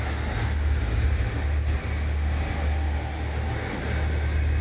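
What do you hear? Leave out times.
JR Shikoku 1200-type diesel railcar pulling out of the station under power.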